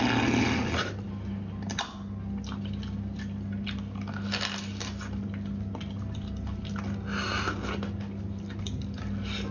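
Close-miked eating of sauced lamb marrow bones. The loudest sound is a long noisy suck lasting nearly two seconds at the start, as marrow is drawn out of a bone. It is followed by scattered short smacks, clicks and mouth noises, with another suck about seven seconds in.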